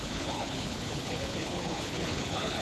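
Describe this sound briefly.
Steady rush of river water pouring through a sluice gate on a weir, with faint voices in the distance.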